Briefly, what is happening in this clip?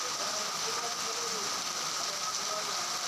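Heavy rain pouring down in a steady, unbroken hiss, with rainwater streaming off the roof edges.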